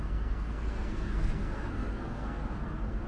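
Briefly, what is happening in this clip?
Steady city road traffic: cars and trucks running and passing on a wide multi-lane street.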